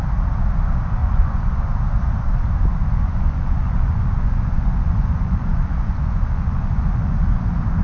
Moorlinse, Berlin Buch - near the pond, ambience
12:19 Moorlinse, Berlin Buch